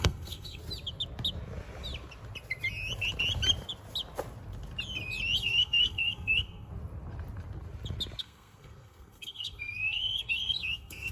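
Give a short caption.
Young Lemon Millefleur Sablepoot bantam chicks cheeping in runs of short, high peeps that come and go, with scattered sharp taps between them.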